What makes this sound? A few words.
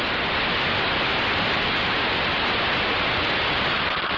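static noise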